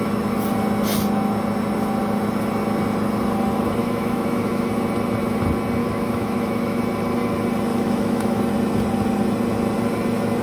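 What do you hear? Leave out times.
Ankarsrum stand mixer running, its stainless steel bowl turning under the roller and scraper as it mixes bread dough.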